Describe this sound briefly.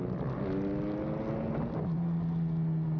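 Racing pit bike's single-cylinder four-stroke engine at full throttle.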